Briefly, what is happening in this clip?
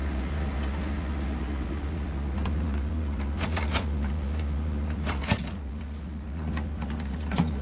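Mini excavator's diesel engine running steadily under hydraulic load while backfilling soil. Scattered clanks and knocks from the bucket and stones come in clusters several times.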